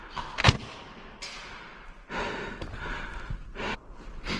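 Rustling of a player's gear and shuffling on debris, with one sharp crack about half a second in and a couple of fainter clicks near the end.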